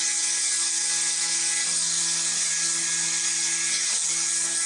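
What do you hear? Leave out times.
Small CNC engraving machine's spindle motor running at high speed while its bit mills traces into a copper-clad PCB blank: a steady high whine with a cutting hiss.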